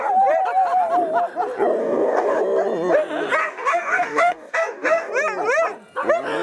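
A pack of dogs howling and yelping together, several wavering howls overlapping at different pitches. In the second half come quick rising-and-falling yelps, with a brief break about five and a half seconds in.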